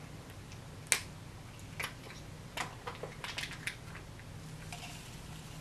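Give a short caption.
Foil MRE drink-mix packets crinkling and crackling as they are handled, in scattered small crackles.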